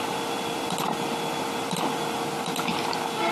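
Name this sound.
computer mouse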